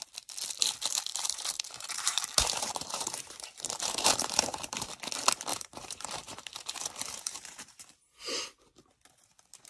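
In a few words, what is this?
card pack wrapper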